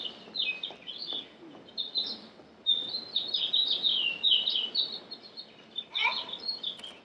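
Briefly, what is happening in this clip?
Recorded birdsong played as a stage sound cue: many small birds chirping and twittering in quick high runs, nearly without a break.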